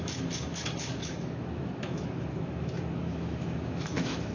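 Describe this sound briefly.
Socket ratchet wrench clicking in repeated quick runs as a mechanic turns bolts on a scooter frame, over a steady low hum.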